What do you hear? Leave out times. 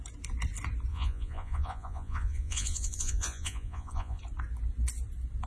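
A baby macaque biting into and chewing lychees: irregular crackly clicks and crunches as the rough peel is bitten and torn open and the fruit eaten, over a low steady hum.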